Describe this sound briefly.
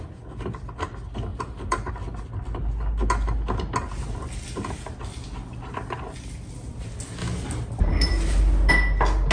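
Small metal clicks and rattles as a Brembo front brake caliper and its fittings are handled and fitted on a motorbike fork. In the later part the clinks grow louder and sharper, one with a brief metallic ring.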